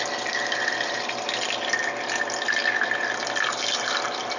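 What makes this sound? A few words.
pouring water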